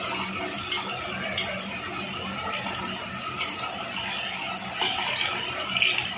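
Medu vadas deep-frying in hot oil in an aluminium pot: steady sizzling and crackling, with a metal spatula knocking against the pot a couple of times near the end.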